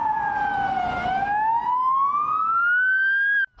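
Ambulance siren wailing. The tone dips for about a second, then rises slowly and steadily, and it cuts off suddenly just before the end.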